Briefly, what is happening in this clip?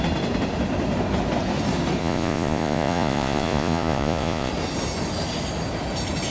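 Freight cars rolling past on a curve: a steady rumble and clatter of steel wheels on the rails, with high-pitched flange squeal from the wheels that comes and goes several times.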